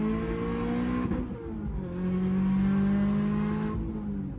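Turbocharged 2.4-litre flat-four of a 2022 Toyota GR86, heard from inside the cabin, pulling hard under boost. The engine note climbs slowly, breaks off briefly about one and a half seconds in, then climbs again.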